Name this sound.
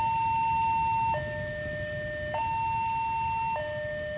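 level crossing alarm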